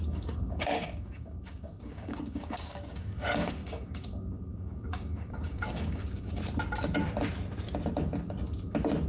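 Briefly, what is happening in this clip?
Hands working an electric scooter's knobby tyre on its bolted aluminium hub-motor rim: scattered metallic clinks and knocks.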